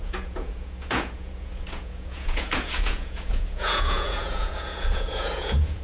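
An acoustic guitar set down against a wooden stand with a few knocks, then footsteps and a close rustle of clothing passing the microphone, over a steady low electrical hum.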